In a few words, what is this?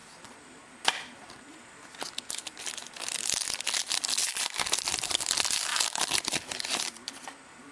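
card pack wrapper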